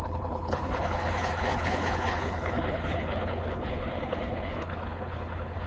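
Small outboard motor of a one-person skiff running steadily, a constant low drone. A brighter hiss rides over it for about two seconds, starting about a second in.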